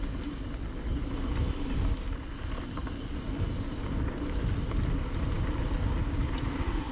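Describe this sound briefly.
Wind buffeting a chest-mounted action camera's microphone, with tyres rumbling and the bike rattling over a dirt trail on a fast mountain-bike descent. A steady drone runs underneath.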